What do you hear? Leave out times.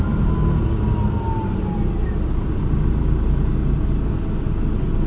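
Mercedes-Benz O530 G Citaro articulated bus driving, heard inside the passenger cabin: its horizontal OM457hLA turbocharged inline-six diesel runs steadily under way, with faint higher whines that glide up and down in pitch.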